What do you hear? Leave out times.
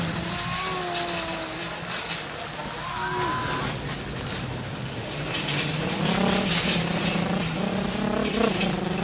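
A person's voice making race-car engine noises, long smooth pitch glides rising and falling like revving, over the steady rumble and rattle of a shopping cart rolling fast along a store floor.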